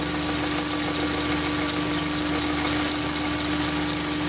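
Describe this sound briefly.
Chinese mini lathe running steadily while a half-inch twist drill in the tailstock bores deeper into solid brass bar. The machine gives a constant high whine over a steady hum.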